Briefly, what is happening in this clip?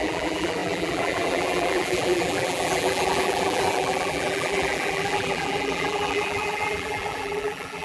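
JR East E231-0 series electric train pulling out and accelerating past: the VVVF inverter and traction motors whine in several tones rising slowly in pitch over steady wheel-on-rail rumble.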